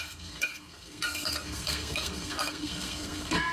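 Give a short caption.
Metal spoon scraping and clicking against a plate as food is pushed off into a stainless steel mixing bowl, with many quick clicks.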